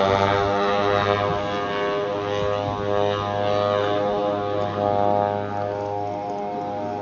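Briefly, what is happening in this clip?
Engines of a radio-controlled scale OV-1 Mohawk model airplane running in flight.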